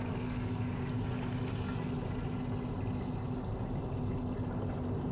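Hot vegetable oil sizzling steadily in a 12-inch skillet as breaded lamb chops pan-fry, over a steady low hum.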